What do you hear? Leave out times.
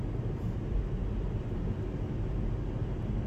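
Steady low rumble of engine and tyre noise heard from inside a vehicle's cabin while driving, growing slowly louder as it gathers speed.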